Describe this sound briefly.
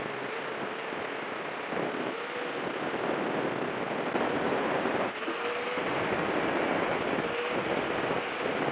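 A cordless impact driver sets a screw into a wooden frame corner with a fast rattle that speeds up. It stops abruptly and gives way to an angle grinder running steadily as it grinds down the wooden frame's corners, its motor tone dipping now and then under load.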